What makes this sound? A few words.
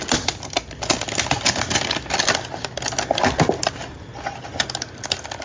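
plastic wrap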